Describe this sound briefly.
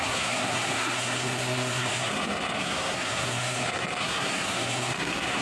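Large crane-fed industrial wood chipper running under load as logs are fed in: a steady engine drone with irregular knocks and rattling from the wood being chipped.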